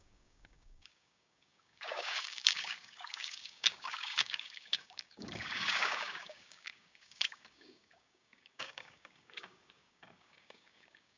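Water sloshing and splashing in a run of short bursts, with one longer slosh about five and a half seconds in, then a few scattered drips and small knocks.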